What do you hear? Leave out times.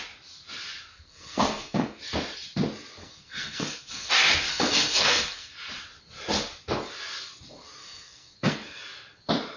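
A boxer's short, sharp hissing exhales timed to his punches as he shadowboxes hooks with ducks, a quick breath out with each blow, coming in irregular clusters.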